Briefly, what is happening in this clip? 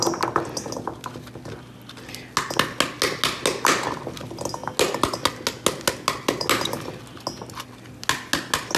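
The heavy handle of a knife tapping the rind of a cut pomegranate half held upside down over a stainless steel bowl, knocking its seeds loose.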